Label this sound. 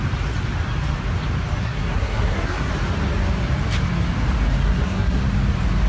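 tractor engine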